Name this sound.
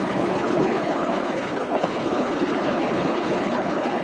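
passenger train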